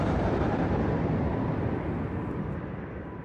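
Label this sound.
rumble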